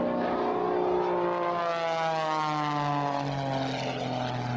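Oracle Challenger III aerobatic biplane's piston engine and propeller, a steady loud drone whose pitch slides down from about a second in until near the end.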